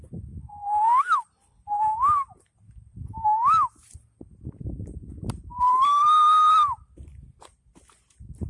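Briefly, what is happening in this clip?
A person whistling loudly.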